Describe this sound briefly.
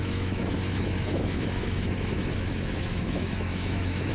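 Honda Beat scooter's small single-cylinder engine running steadily under way, with wind noise on the microphone.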